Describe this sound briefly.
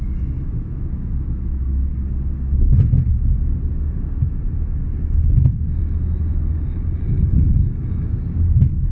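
Steady low rumble of road and engine noise inside a moving car's cabin.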